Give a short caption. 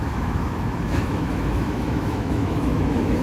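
Road traffic going by steadily: a continuous low rumble of engines and tyres.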